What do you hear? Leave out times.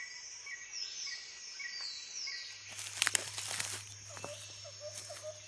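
Woodland ambience: birds calling in runs of short repeated chirps over a steady high insect buzz.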